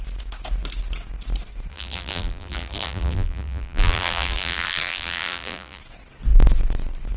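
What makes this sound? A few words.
card pack wrapper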